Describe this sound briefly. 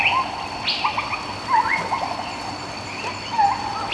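Birds calling.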